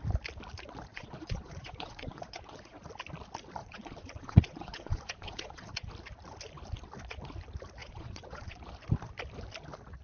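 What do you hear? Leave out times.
Kayak paddling on calm water: the paddle blades dip and splash.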